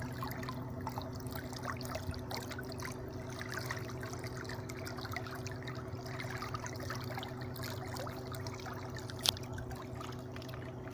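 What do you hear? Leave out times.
Fisher 55 electric trolling motor running with a steady hum over water rippling and splashing past the boat.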